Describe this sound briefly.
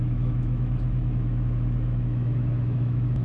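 Kubota M6040 tractor's diesel engine running at a steady idle, heard from inside the cab, with no change in pitch.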